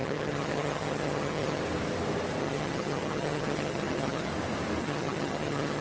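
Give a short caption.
Steady, even hum and hiss of running shop machinery, unchanging throughout, with a few faint steady tones in it.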